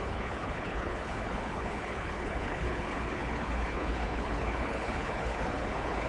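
Boeing 747-400 airliner's four Rolls-Royce RB211 jet engines at climb thrust just after take-off, a steady low rumble.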